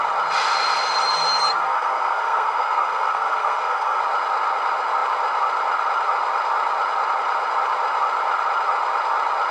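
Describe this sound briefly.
Diesel engine sound from the DCC sound decoder in a Heljan OO-gauge Class 35 'Hymek' model, played through its small bass-enhanced speaker as the locomotive runs.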